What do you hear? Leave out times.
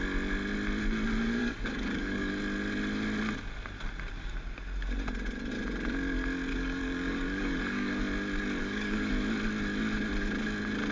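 Enduro dirt bike's engine running under the rider.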